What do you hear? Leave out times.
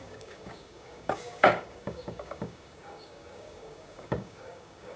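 Kitchen knife chopping fresh dill on a wooden cutting board.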